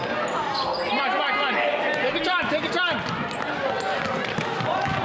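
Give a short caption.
A basketball bouncing repeatedly on a hardwood gym floor during play.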